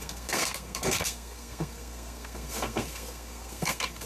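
A few short knocks and clatters of things being handled in a kitchen, over a low steady hum.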